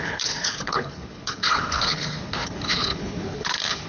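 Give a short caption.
Small steel screws being undone with a T-handle hex key from the steel mechanism plate of a wall bed: irregular metallic clicks, scrapes and clinks as the key turns and the screws are set down on the board.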